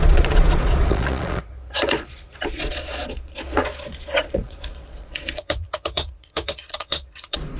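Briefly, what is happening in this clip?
Sharp metallic clicks and taps of pliers and rusty steel parts as a 1942 STEN Mk2 submachine gun is worked on in a vise, coming in quick clusters. A low steady hum runs underneath in stretches.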